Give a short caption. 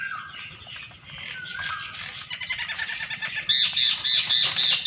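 A bird calling.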